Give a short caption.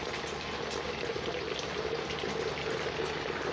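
Water trickling and splashing down inside PVC hydroponic towers, a steady bubbling wash dotted with small drips.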